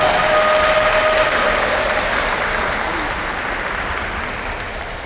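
Audience applauding in an ice arena, the clapping dying away steadily over several seconds.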